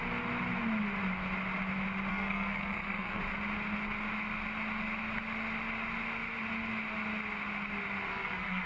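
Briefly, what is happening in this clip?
Honda H22 2.2-litre four-cylinder engine of a Civic EG hatchback at full throttle on track.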